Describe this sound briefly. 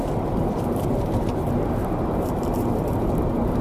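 Steady road and engine noise inside a car's cabin at highway speed: an even low rumble with a faint steady hum.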